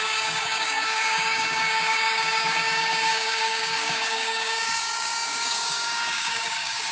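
Corded random orbital sander running steadily against a curved metal motorcycle part, with a constant motor whine over the rasp of the pad on bare metal.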